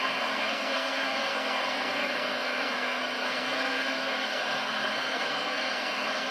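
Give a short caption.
Premacon 1:14.5 Liebherr R956 radio-controlled excavator working: a steady mechanical whir from its hydraulics and motors, mixed with its sound module's simulated diesel engine.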